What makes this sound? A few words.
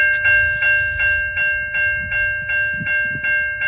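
train horn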